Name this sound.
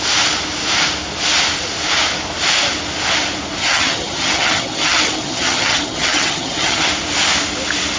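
footsteps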